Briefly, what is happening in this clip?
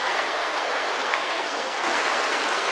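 Shallow rocky mountain creek running: a steady rush of water over stones.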